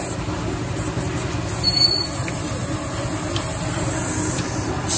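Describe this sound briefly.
Diesel engine of a JCB 3DX backhoe loader running steadily while working.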